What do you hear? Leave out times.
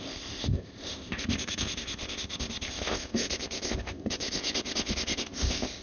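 Marker scribbling rapidly back and forth on cardboard, colouring in checkerboard squares, with a few dull knocks against the box.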